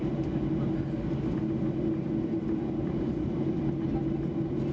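Cabin noise inside a Boeing 737-800 as it taxis, its CFM56-7B turbofans running at low taxi power. It is a steady hum with a low drone, holding level with no spool-up.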